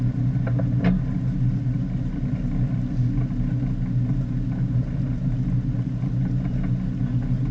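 Fishing boat's engine running steadily with a low hum, and a single sharp knock about half a second in.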